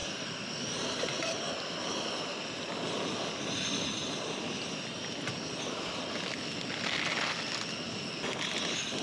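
Portable gas camp stove burning with a steady hiss under a pot of boiling ramen water, with a few small clicks near the end.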